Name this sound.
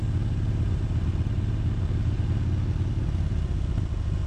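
motorcycle engine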